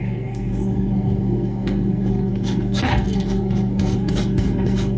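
Metal tongs knock once sharply against a metal saucepan about three seconds in, then tick and scrape against it in quick, irregular clicks while stirring shredded cheese into cream sauce, over a steady low hum.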